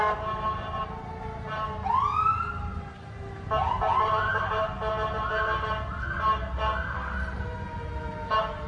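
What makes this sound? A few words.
ambulance siren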